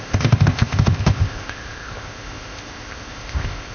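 Computer keyboard typing: a quick run of keystrokes that stops about one and a half seconds in, with a single click near the end.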